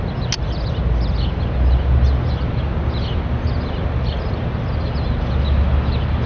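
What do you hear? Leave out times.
Outdoor ambience.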